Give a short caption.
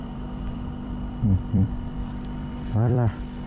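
Insects droning steadily in the surrounding vegetation, an even, high-pitched buzz with no break.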